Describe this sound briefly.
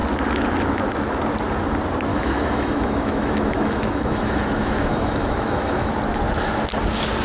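Steady outdoor hiss on a snowy ski slope.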